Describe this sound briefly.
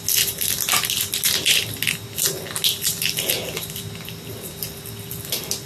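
Plastic piping bags crinkling and squelching as thick coloured liquid is squeezed out of them into a glass dish, in short irregular bursts.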